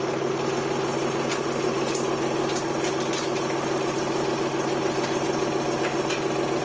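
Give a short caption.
Electric home candyfloss machine running.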